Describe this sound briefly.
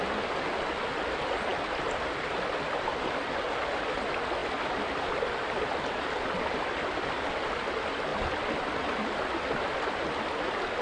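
A steady rushing noise, even and unchanging throughout, with no tones or rhythm in it.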